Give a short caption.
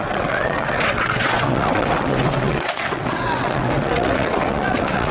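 Skateboards rolling on stone paving, with repeated sharp clacks of boards popping and landing during flatground tricks. Voices and shouts from the crowd mix in.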